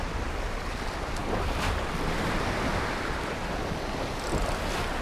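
Sea waves washing and splashing against the rocks of a jetty, with wind rumbling on the microphone.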